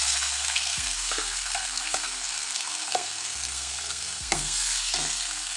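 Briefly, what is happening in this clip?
Marinated pieces of borali fish sizzling steadily in hot mustard oil in a wok, with a spatula clicking and scraping against the pan as pieces are put in and turned.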